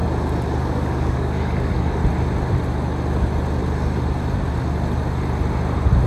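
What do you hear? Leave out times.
Steady low engine rumble with a hum, holding an even level throughout.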